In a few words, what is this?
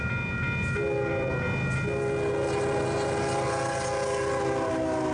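train horn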